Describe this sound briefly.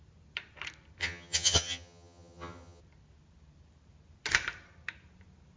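Hex socket on a small ratchet working the rear axle-mount bolts of a bicycle: irregular sharp metallic clicks.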